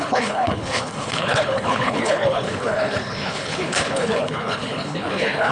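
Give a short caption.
Ball being kicked and bouncing on a clay court during a nohejbal rally.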